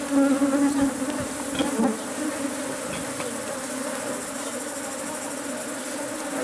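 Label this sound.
honeybees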